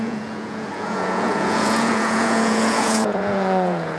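Small hatchback rally car's engine running hard at high revs, with road and tyre noise building. About three seconds in, the sound cuts to a second rally car whose engine note falls and then swings up and down as it lifts off and takes a corner.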